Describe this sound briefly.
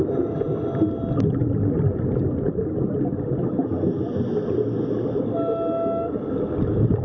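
Scuba breathing heard underwater.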